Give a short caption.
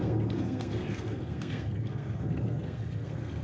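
Beef in black pepper sauce cooking in a pan, a steady bubbling sizzle with a low rumble underneath that slowly gets quieter.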